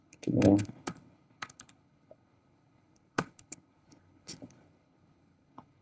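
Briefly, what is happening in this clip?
Typing on a computer keyboard: short runs of keystroke clicks with pauses between them.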